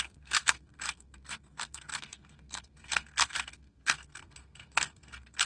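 Plastic 3x3 Rubik's Cube being turned by hand, its layers clicking and clacking as they are twisted: an uneven run of sharp clicks, several a second.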